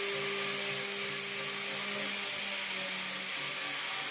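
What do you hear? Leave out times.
Electric palm sander running steadily as it sands the joints of a fiber-board ceiling to level them.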